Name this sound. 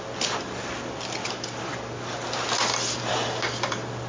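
camera holster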